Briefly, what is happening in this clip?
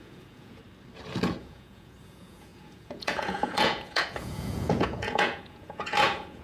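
Scattered metal clinks and knocks of a hand-made iron trunk handle moving on its mount on a wooden board, some strokes ringing briefly.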